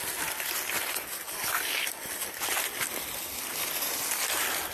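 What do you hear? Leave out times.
Irregular footsteps and rustling through grass and dry fallen leaves.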